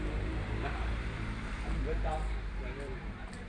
蕃薯村, Shueilin Township - in front of the temple
The plaza in front of the temple, Very many children are playing games, Firecrackers, Motorcycle Sound, Zoom H4n+ Soundman OKM II
Shuilin Township, 雲151鄉道